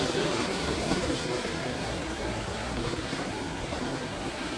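Sea waves washing steadily, with wind on the microphone.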